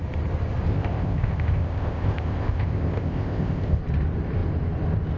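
Shuttle bus in motion, heard from inside the cabin: a loud, steady low rumble of engine and road noise.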